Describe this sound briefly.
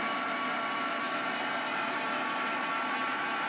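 Barber-Colman 16-16 gear hobber running under power through its automatic cycle: a steady mechanical hum of motor and gear train with several held tones and no break.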